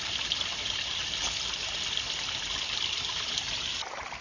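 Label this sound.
stream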